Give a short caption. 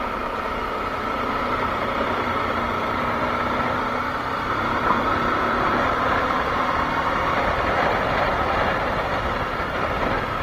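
Kawasaki Versys-X 300's parallel-twin engine pulling steadily in third gear up a dirt climb, with tyre and wind noise.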